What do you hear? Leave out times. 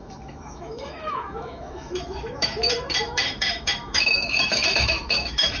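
Wire whisk clicking and scraping against the side of a bowl of cream mixture as it is worked out over a baking dish.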